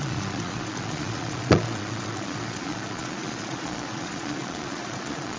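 Biko, glutinous rice in coconut milk and brown sugar, sizzling and bubbling faintly in a wide pan as it cooks down and dries out, with one sharp click about one and a half seconds in.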